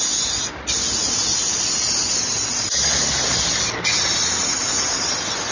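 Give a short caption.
Aerosol spray can of satin finish hissing in repeated passes.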